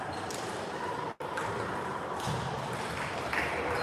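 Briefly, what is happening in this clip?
Table tennis ball clicking off bats and the table during a rally, over a steady murmur of voices in a large hall.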